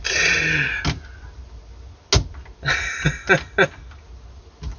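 A man's breathy sigh, then a few sharp clicks of the Jeep Grand Cherokee's power mirror switch as the side-to-side direction is tried. No mirror motor runs, because the mirror's left-right motor has failed.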